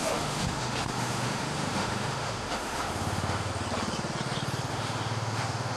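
Low, steady engine hum that shifts in pitch about one and a half seconds in and then runs with a fast even pulse. Two sharp clicks come a little after half a second in.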